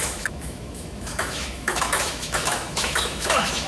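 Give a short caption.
Table tennis rally: the ball clicking sharply off the players' bats and the table top again and again, at an uneven pace, over a steady low hum.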